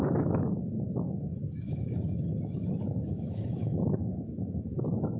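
Strong wind buffeting the microphone with a loud, rough low rumble, over choppy sea washing onto the shore.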